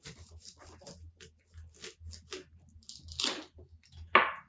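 Large knife cutting through a pineapple's fibrous crown and rind on a plastic cutting board: a run of short crunching, tearing cuts, with a longer cut about three and a half seconds in and a sharper crunch a little after four seconds.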